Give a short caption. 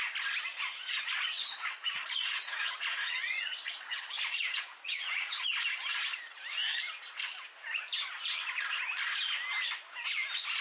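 Purple starling (Lamprotornis purpureus) singing: a dense, unbroken stream of harsh squawks, chatter and short whistled glides.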